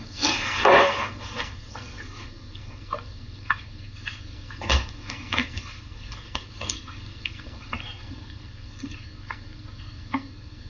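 A man sipping neat whisky from a tasting glass: a slurp and breath about half a second in, then faint wet mouth clicks as he swishes it over his palate, with one sharp tap midway as the glass is set down on the stone tabletop.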